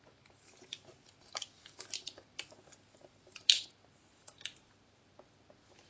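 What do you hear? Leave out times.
A plastic-wrapped cardboard watch box handled and turned over in gloved hands.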